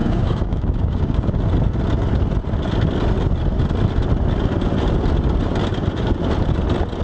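Go-kart's small engine running steadily under way on a dirt track, with frequent short rattles and knocks.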